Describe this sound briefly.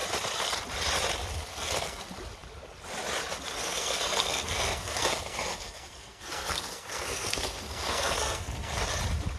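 WLToys 12427/12428 RC crawler driving over beach pebbles, its tyres giving a rough, uneven crunching, with wind rumbling on the microphone.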